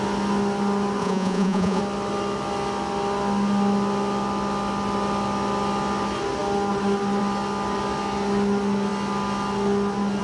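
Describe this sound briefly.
CNC milling machine's end mill cutting a pocket under flood coolant: a steady cutting hum with several pitched tones over the hiss of the coolant spray.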